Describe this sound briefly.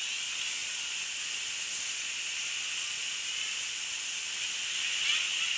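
Steady hiss of heavy rain.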